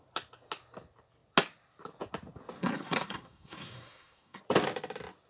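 Clicks and knocks of a plastic tool case and a corded drill being handled and set down on a wooden table, with a louder scrape near the end. The drill is not running.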